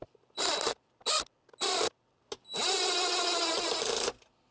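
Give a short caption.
Craftsman cordless driver running screws into a robot vacuum's plastic case.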